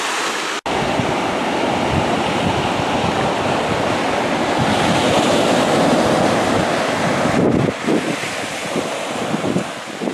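Small surf breaking and washing up on a sandy beach, with wind buffeting the microphone. The sound drops out for an instant about half a second in and is somewhat quieter and gustier in the last few seconds.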